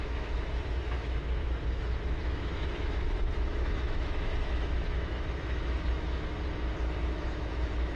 Ta'Zuta quarry, Dingli, Is-Siġġiewi, Malta - quarry ambience
Ta'Zuta quarry, operates a ready mixed concrete batching plant and a hot asphalt batching plant, ambience from above
(SD702, DPA4060)
Ħad-Dingli, Malta, 6 April